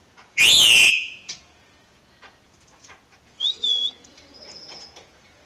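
Golden mynas calling: one very loud whistled call about half a second in that sweeps up and then falls, then two short, high whistled notes a few seconds later.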